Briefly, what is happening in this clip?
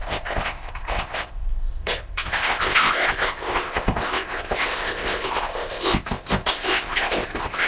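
Green latex modelling balloons rubbing against each other and against the hands as they are twisted and locked together into a figure.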